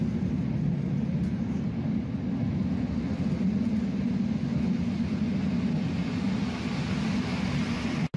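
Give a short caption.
Steady low rumble of a moving passenger train, heard from inside the carriage.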